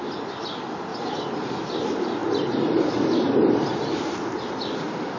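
A bird chirping, with short high calls repeating about every half second, over a steady low rumble of outdoor background noise that swells a little midway.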